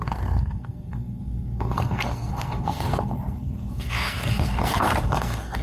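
Page of a large hardcover picture book being turned and the book handled: soft paper rustles and scrapes, loudest about five seconds in.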